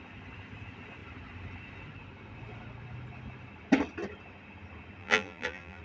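Caterpillar 320C hydraulic excavator's diesel engine running steadily while it digs, with four sharp knocks in two close pairs, about four and about five and a half seconds in.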